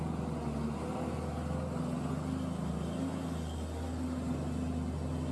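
Hino truck's diesel engine running with a steady low drone, with road and engine noise over it.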